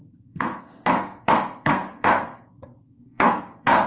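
Rubber mallet tapping a tongue-and-groove tapping block to drive a vinyl plank's groove home and close the gap in the joint. It gives quick sharp knocks, five in a row, then after a pause of about a second, two more.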